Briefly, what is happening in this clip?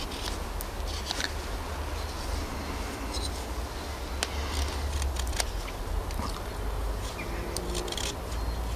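Whittling knife slicing shavings off a lime-wood blank: a run of short, irregular scraping cuts with the odd click. A low steady rumble lies underneath.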